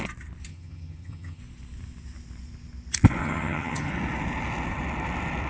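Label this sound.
camping stove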